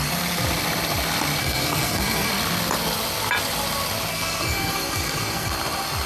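Electric hand mixer running steadily, its beaters whirring through thick cake batter in a metal bowl as flour is beaten in. Two sharp clicks come about two and a half seconds in, half a second apart.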